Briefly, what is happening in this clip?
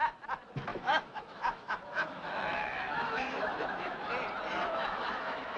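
Concert audience laughing.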